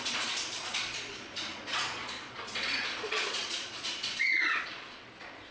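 Green parakeet crunching soaked maize kernels in its beak, a run of crisp crunches and clicks against the food dish. One short squawk about four seconds in is the loudest sound.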